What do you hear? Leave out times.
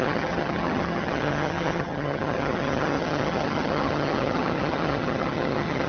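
Loud, steady rumble of a moving road vehicle: engine, tyre and wind noise, with no breaks.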